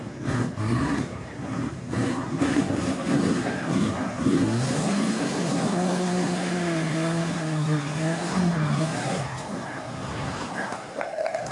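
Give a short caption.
Nissan Patrol 4x4's engine revving hard under load as it claws up a steep muddy slope, the revs surging up and down again and again.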